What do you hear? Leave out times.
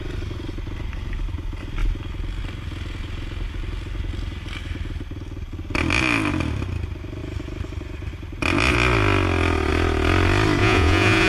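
Quad (ATV) engine under way over a dirt track, heard from the rider's helmet.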